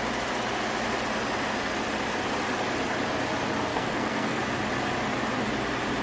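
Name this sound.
diesel engine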